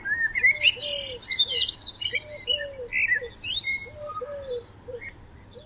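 Birdsong: a low three-note cooing call repeated every couple of seconds, with higher chirps and twitters from songbirds over it. It cuts off suddenly at the end.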